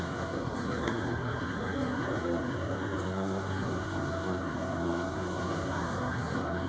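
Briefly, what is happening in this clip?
Polaris ATV engine running as the quad is ridden.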